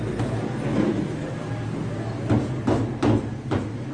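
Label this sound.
dough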